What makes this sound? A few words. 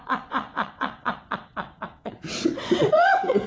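laughter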